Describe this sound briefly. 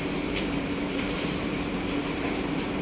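Kawasaki–CRRC Sifang C151A metro train standing at a platform with its doors open, its onboard equipment giving a steady hum, with a few faint footsteps of passengers.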